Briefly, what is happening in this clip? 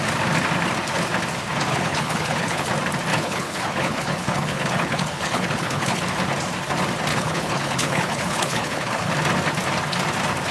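Steady rain.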